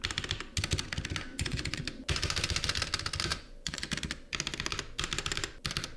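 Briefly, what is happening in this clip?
Typing on a Drop ENTR tenkeyless mechanical keyboard with Halo True tactile switches.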